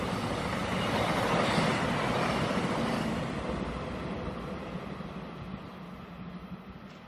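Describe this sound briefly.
A Korail diesel-electric locomotive hauling passenger coaches passes at speed.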